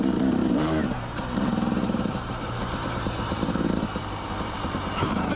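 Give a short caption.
Motorcycle engine under way, its note falling away and climbing again several times as the throttle is rolled on and off, over a steady rushing noise.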